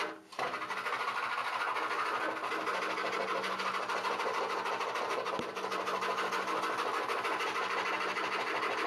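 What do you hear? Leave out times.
DeWalt scroll saw running at a slow speed setting, its thin puzzle blade reciprocating rapidly and cutting steadily through a stack of wood veneer.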